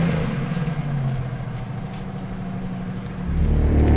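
Low, steady rumble of a car in a film soundtrack, with a deeper, louder rumble coming in near the end.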